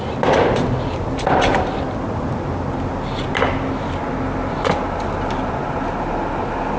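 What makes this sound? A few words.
chainsaw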